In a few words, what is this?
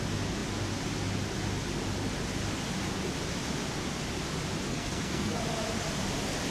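running water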